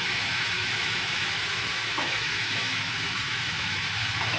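Chopped onions, tomatoes and ginger-garlic paste sizzling steadily in hot oil in a kadai on a gas flame.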